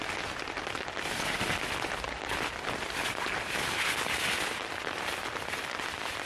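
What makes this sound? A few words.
wind chime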